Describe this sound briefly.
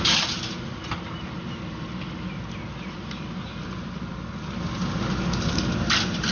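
JCB backhoe loader's diesel engine running steadily under hydraulic load while its backhoe bucket dumps soil into a steel tractor trailer.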